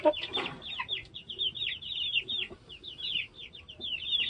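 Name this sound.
chickens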